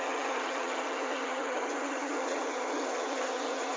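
Diesel engines of a tracked excavator and a loaded dump truck running at a work site, a steady drone with a faint constant hum.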